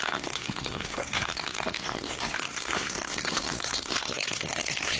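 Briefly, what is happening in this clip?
Footsteps crunching and crackling through snow and icy slush.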